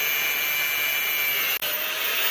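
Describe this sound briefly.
Angle grinder with a thin cutoff disc cutting through circular-saw-blade steel: a steady high motor whine over a harsh grinding hiss, the pitch sagging slightly as the disc bites and picking up again.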